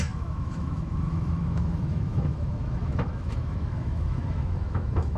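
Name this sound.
spatula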